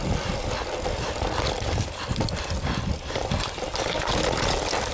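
Mountain bike rolling along a dirt trail: tyre noise with irregular clattering knocks as the bike jolts over bumps.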